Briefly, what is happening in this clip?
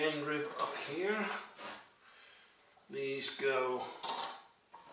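Thin wooden wing ribs of ply and balsa clattering as they are handled and laid down on a building board: scattered sharp clicks and light knocks throughout. A man's voice comes in at times between them.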